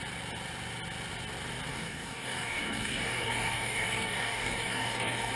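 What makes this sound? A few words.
tractor engine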